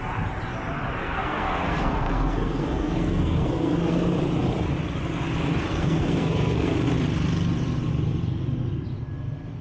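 Street traffic: small motorcycles approaching and passing close by, their engine noise swelling to its loudest about three-quarters of the way through and then fading.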